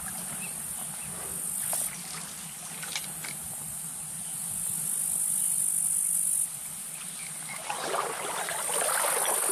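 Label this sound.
insects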